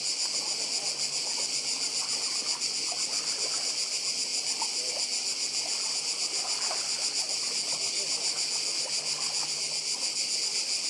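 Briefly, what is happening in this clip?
Cicadas singing in a steady, high, continuous chorus, over small waves lapping and washing against the stones of a pebble shore now and then.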